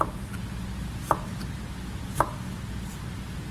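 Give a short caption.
Chef's knife slicing a carrot into julienne strips on a plastic cutting board.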